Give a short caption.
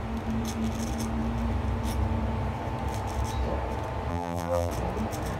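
Diamond Edge square-point straight razor scraping through lathered whiskers on the upper lip and chin, in many short strokes.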